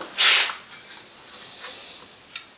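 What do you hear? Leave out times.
Caulking gun laying a bead of silicone sealant around a PVC elbow.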